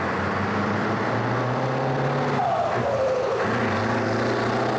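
Scania 143M's 14-litre V8 diesel on an open exhaust, pulling steadily as the truck approaches. About three seconds in the engine note drops out briefly, with a falling whistle, then picks up again.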